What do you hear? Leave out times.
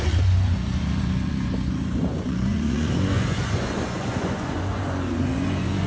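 ATV engine revving up and down over and over as the quad turns across a muddy field.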